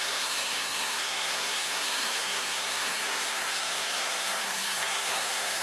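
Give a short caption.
Kubota ARN460 combine harvester running at work cutting rice: its engine and threshing machinery make a loud, steady noise.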